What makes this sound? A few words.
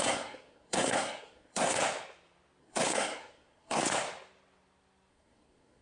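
rifle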